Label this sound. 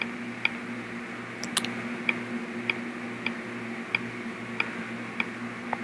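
mouse click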